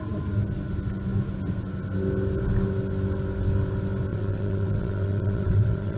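Renault Clio RS R27's 2.0-litre four-cylinder engine, heard from inside the cabin, running at a steady pitch with a low rumble of road and tyre noise. The pitch wavers briefly at the start, then holds.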